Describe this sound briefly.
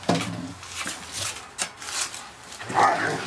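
A litter of puppies whining and yapping as they crowd around and climb on a person.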